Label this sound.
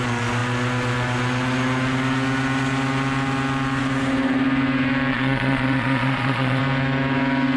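paramotor engine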